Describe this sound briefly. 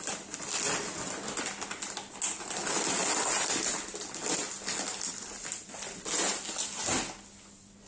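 Plastic bags crinkling and rustling as they are handled.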